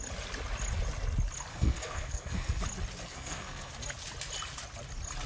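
Shallow pond water splashing and sloshing as several people wade through it, hauling a fishing net.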